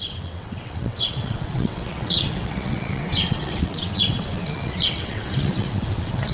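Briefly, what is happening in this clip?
Several birds singing and calling outdoors in short high chirps.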